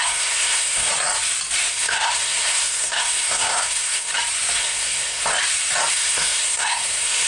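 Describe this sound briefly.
Sliced pork and black fungus sizzling in hot oil in a stainless steel wok, with a metal spatula stirring and scraping against the pan.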